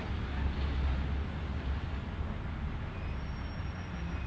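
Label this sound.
diesel locomotive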